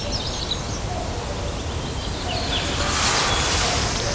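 Steady outdoor background noise with a low rumble, and a few faint bird chirps.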